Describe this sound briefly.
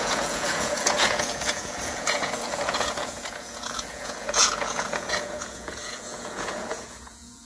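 A c.1912 Bing gauge 1 live steam locomotive running on tinplate track: a continuous mechanical clatter of wheels and motion with many small clicks.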